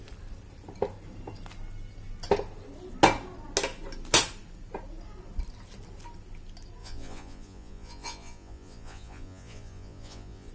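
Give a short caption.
Raw chicken pieces being put by hand into a steel pot of boiling water, with short knocks and clinks against the pot.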